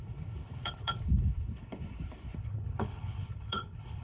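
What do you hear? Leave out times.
Cookware and utensils clinking during food preparation: about half a dozen sharp, briefly ringing clinks at irregular intervals, over a low steady rumble.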